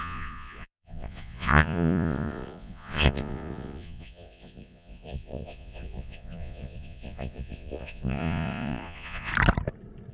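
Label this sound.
water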